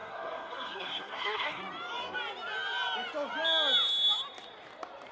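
Sideline spectators shouting and cheering during a youth tackle football play, many voices overlapping. Past the middle, a referee's whistle sounds once, briefly, blowing the play dead.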